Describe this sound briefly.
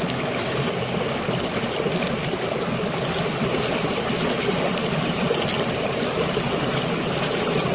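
A river flowing: a steady, unbroken rush of running water.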